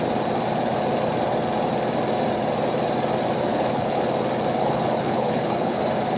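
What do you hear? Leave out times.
Two washer dryers, a Hotpoint WD440P and a Hoover Nextra, spinning together at high speed with a steady hum and high motor whines.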